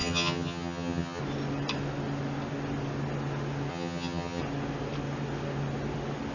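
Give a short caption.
Steel clutch plates of a Royal Enfield Bullet clinking against the clutch drum as they are fitted by hand.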